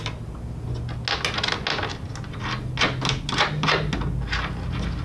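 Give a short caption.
Small metal hardware clicking and tapping in short irregular clusters as a nut and washer are fitted by hand onto a bolt on a metal-tube roof rack frame.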